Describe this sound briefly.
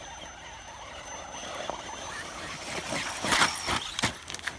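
Electric RC rock crawler's motor and drivetrain whining steadily as it crawls over rock.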